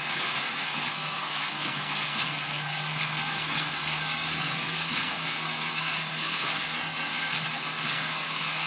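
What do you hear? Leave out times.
Steady hiss of escaping steam from Western Maryland 734, a 2-8-0 steam locomotive standing on a turntable.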